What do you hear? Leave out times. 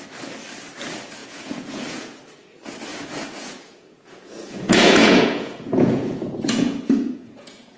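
Broom bristles scrubbing a wet hardwood floor coated in chemical floor stripper, a long run of scratchy back-and-forth strokes that loosens the old paint.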